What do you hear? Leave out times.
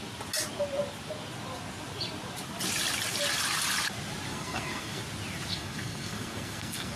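Water sloshing and dripping in a metal basin as whole squid are washed and rubbed by hand, with scattered small splashes.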